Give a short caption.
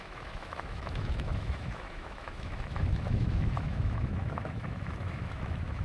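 Wind buffeting the microphone.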